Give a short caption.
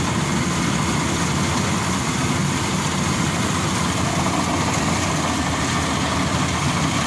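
Maxxi Bimo Evo Xtreme rice combine harvester running steadily as it cuts standing rice: a continuous, unbroken mechanical din from its engine and machinery.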